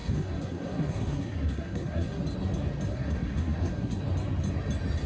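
Loaded tank cars of a freight train rolling through a grade crossing, their steel wheels rumbling and clattering steadily on the rails. Over it, the crossing's Safetran mechanical bell dings quickly and evenly, about three or four strokes a second.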